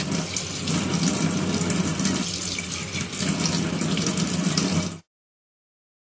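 Water running from a tap onto hands and splashing into a stainless steel sink as soapy hands are rinsed. It cuts off suddenly about four and a half seconds in.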